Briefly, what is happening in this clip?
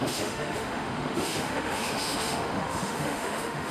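Train running through a multi-track station yard: a steady rumble.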